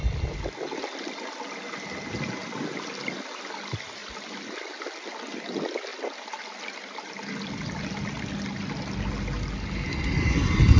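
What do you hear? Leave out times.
Water trickling, with an LGB 2095 'Bobo' G-scale model diesel locomotive rolling along the garden-railway track.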